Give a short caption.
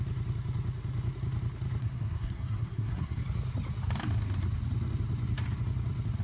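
ATV engine idling steadily.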